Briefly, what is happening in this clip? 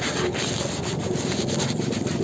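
Close handling noise: steady rubbing and scratching of cloth, hands and cord against the microphone.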